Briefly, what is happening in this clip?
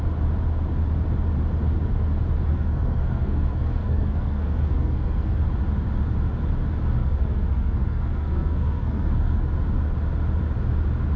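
Steady low rumble of a 2023 Kia Sorento Hybrid driving along: road and tyre noise with an even low drone and no changes in pace.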